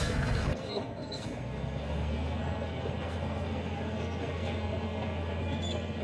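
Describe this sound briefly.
Bulldozer's diesel engine running with a steady low drone and faint high clicks from its crawler tracks.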